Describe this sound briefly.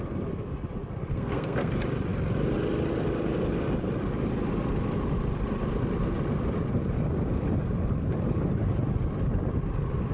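Small motorcycle running steadily while being ridden at road speed.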